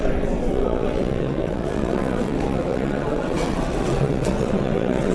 Quartier du Biéreau, Ottignies-Louvain-la-Neuve, Belgique - Univeristy restaurant place des Wallons
The noisy ambience of an university restaurant. Students can find here cheap but good foods.